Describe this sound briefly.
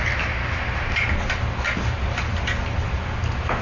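Belgian shepherd puppies' claws and paws clicking and pattering on a tiled floor as they walk and play, with scattered light taps and a few louder knocks, over a steady low hum.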